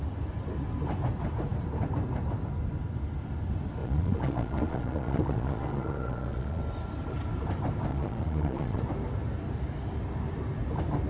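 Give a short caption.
SBB CFF FFS electric passenger trainset rolling past, a steady rumble of wheels on rail with repeated clicks as the wheels cross rail joints.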